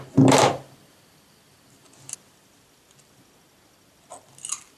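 Desk handling sounds: a mobile phone set down on a wooden desk with a couple of sharp knocks near the start, a faint click, then a short scratch of a ballpoint pen writing on paper, and another sharp knock near the end.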